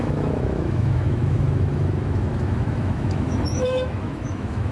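Steady rumble of road traffic, with one short horn toot about three and a half seconds in.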